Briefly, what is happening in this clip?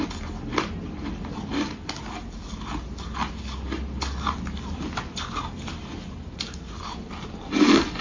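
Soft, snow-like ice being bitten and chewed, heard as crisp crunches close to the mouth, with fingers scraping and breaking the ice in a plastic tub.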